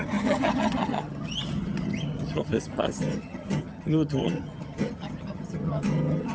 walther, park, vogel, weide, musik, gitarre, singende menschen, das leben ist eine autobahn, reden, gespräche, lachen, fußball, heimliche aufnahme, flugzeug, gitarrengeplänkel, kinder, geschrei, waltherpark, vogelweide, fm vogel, bird lab mapping waltherpark realities experiment III, soundscapes, wiese, parkfeelin, tyrol, austria, anpruggen, st.